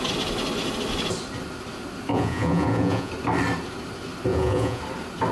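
Kitchen knife chopping on a wooden cutting board: a handful of uneven thuds, the loudest about two and three seconds in, some trailing a short low hum.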